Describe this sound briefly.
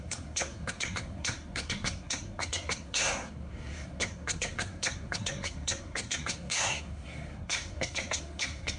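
Brown oil pastel scratching on drawing paper in quick, irregular strokes as circles are outlined, with a few short squeaks that fall in pitch.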